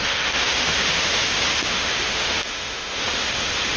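A steady, rain-like hiss of freezing rain and ice falling through ice-glazed trees, easing a little about two and a half seconds in, with a couple of sharp ticks.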